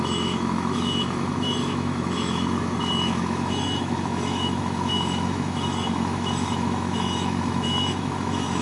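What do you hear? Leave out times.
JCB 3DX backhoe loader's diesel engine running steadily, with its reversing alarm beeping at an even pace over it.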